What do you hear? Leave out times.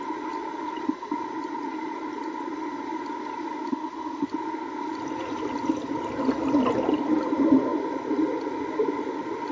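Steady underwater drone heard through an underwater camera.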